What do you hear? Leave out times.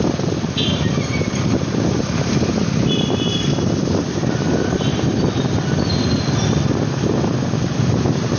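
Steady rumbling noise of riding a two-wheeler through wet city traffic, mostly wind buffeting the microphone over the vehicle's running. A few faint short high tones come through now and then.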